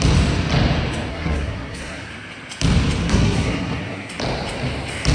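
A basketball hitting the gym floor, three heavy thuds about two and a half seconds apart, each echoing and fading slowly in the large, bare hall.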